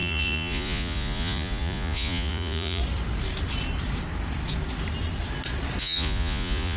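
Plastic spoon scraping and clicking against a hard floor as it stirs and spreads runny slime, with scattered clicks and the loudest cluster about six seconds in. A steady low hum runs underneath.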